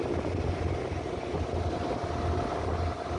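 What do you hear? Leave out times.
Engine of a small passenger ferry boat running steadily under way: a low throb with a steady whine above it, over a hiss of wind and water.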